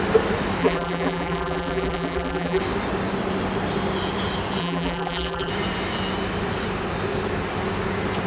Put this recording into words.
construction noise from the opposite side of the building